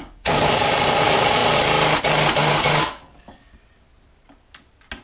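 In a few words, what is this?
impact wrench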